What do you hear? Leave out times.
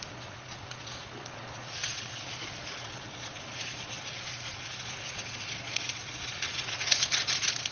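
Seasoning granules shaken from a small box into a pan of simmering sardine-and-chayote stew.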